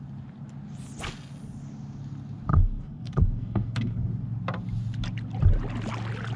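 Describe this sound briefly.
Kayak fishing sounds.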